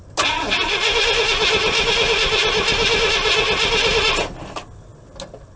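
Starter cranking the International Harvester 345 V8 for about four seconds with an even pulsing beat, stopping without the engine catching: there is no spark from the ignition coil. The cranking is a little slow because the battery is run down.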